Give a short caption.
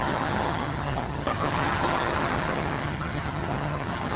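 Steady rushing noise of surf and wind on the shore.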